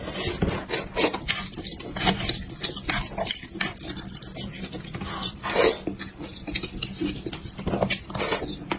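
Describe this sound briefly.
Close-miked eating of spicy braised sheep head meat: chewing, with an irregular, fast run of wet mouth clicks and lip smacks.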